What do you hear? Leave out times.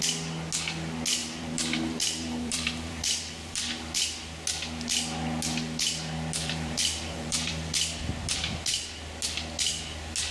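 Remington 1911 RAC CO2 BB pistol firing semi-automatic with blowback.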